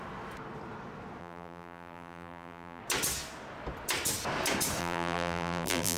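A tacker (nail gun) fastening pine boards: over a steady background noise, one loud sharp shot about two and a half seconds in, then several quick shots a second later.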